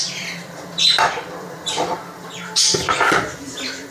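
A metal fork clinking and knocking against a plastic bowl and dishes: a sharp knock about a second in and two more close together around three seconds, with light scraping between.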